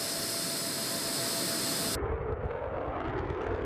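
Jet engines of a Sukhoi Su-34 running on the ground: a steady, loud hiss with a faint steady whine. A little over halfway through it cuts abruptly to a lower, rougher rumble.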